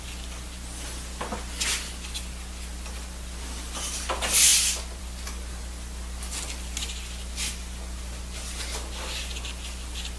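Thin baltic birch plywood strips being handled during a glue-up: scattered light rubbing and soft knocks of wood on wood, with one louder brief scrape about four and a half seconds in.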